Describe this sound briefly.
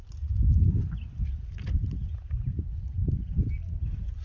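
Guamúchil tree branches being shaken with a long hooked pole, giving scattered light clicks and rustles as dry pods drop.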